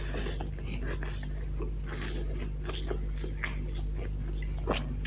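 A man eating chow mein noodles off a fork, slurping strands into his mouth and chewing, with wet mouth sounds and a few sharp clicks. A steady low hum runs underneath.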